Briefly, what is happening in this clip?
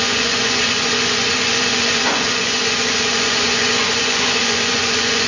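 Rambo 5V CNC milling machine running steadily: an even hum with a constant hiss, and no cutting heard.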